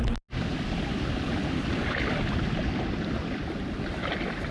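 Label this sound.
wind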